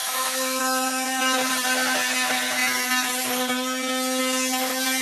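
Cordless oscillating multi-tool running steadily as its blade cuts through a GRP fibreglass roof trim: a steady buzz with a rasping cutting hiss over it.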